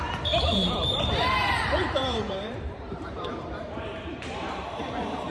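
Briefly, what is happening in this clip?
A basketball bouncing on a hardwood gym floor during a young children's game, with voices calling out and echoing in the large gym.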